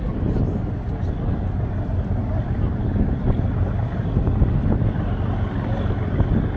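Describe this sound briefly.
Steady low drone of a passenger ferry's diesel engine running, with indistinct passenger chatter over it.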